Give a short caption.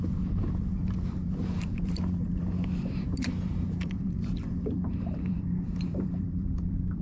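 Watersnake electric trolling motor running with a steady low hum, with a few light clicks over it.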